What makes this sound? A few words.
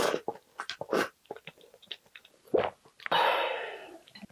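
eating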